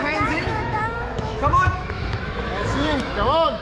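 A group of young children chattering and calling out over one another, high voices rising and falling, with a few sharp knocks scattered through.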